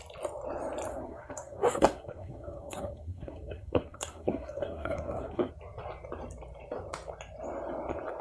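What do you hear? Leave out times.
Close-miked fingers working white rice into chicken curry on a steel plate.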